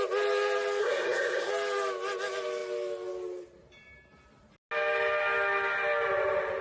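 Baldwin three-chime steam whistle blowing its chord in long steady blasts: the first dies away about three and a half seconds in, and after a brief break a second long blast starts and holds.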